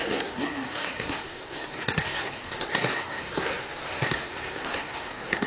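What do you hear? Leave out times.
HO-scale model train running on its track, picked up on board: a faint running noise with scattered short clicks as the wheels cross rail joints.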